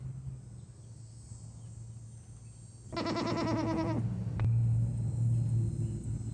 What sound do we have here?
Sound effects > Animals
Goats - Soft Bleat, Close Perspective
Recorded with an LG Stylus 2022.